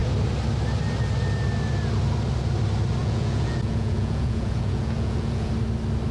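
Boat engine running steadily at cruising speed, a constant low hum under a loud rush of wind and water.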